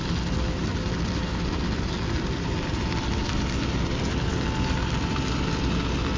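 Rollback tow truck's winch and engine running steadily as the winch pulls a van up the tilted bed: a low drone with a thin steady whine over it.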